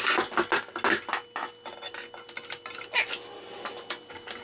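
Metal clinking and knocking of tools against the cast-iron drill press as it is set up as a lathe: a quick run of sharp clinks in the first second and a half, then a few scattered knocks. A faint steady tone underneath stops near the end.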